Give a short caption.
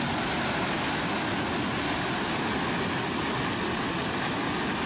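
Loud, steady rush of whitewater pouring over rock at the head of a waterfall.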